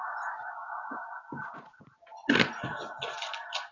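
Rustling and handling noise with a few soft knocks, strongest about two and a half seconds in, heard through a video-call microphone as someone gathers pencil and paper.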